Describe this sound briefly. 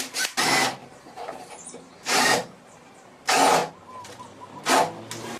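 Cordless drill-driver driving screws into a softwood block.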